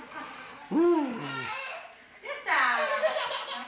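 A baby squealing and laughing: a short rising-and-falling squeal about a second in, then a longer, louder laughing squeal from about two and a half seconds in.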